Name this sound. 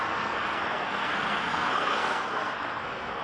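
traffic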